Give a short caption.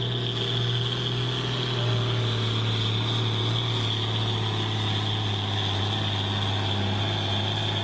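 Ford TW-25 tractor's turbocharged six-cylinder diesel running flat out under full load while pulling a sled, with a steady high whine over the engine note.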